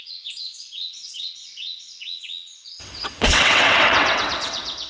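Small birds chirping rapidly, then about three and a half seconds in a single shot from a .308 AirForce Texan big-bore air rifle fitted with a DonnyFL Emperor suppressor: one sharp crack with a fading tail.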